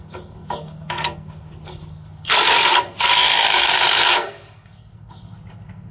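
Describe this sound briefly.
A power tool running in short bursts as it tightens bolts on a steel cultivator.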